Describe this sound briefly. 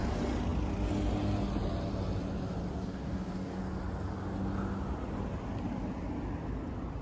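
Road traffic on a city street.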